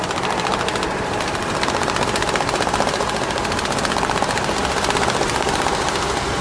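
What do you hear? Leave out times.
Large truck driving at a steady pace, its engine drone running under a fast, continuous flutter and rattle of cargo straps flapping in the wind.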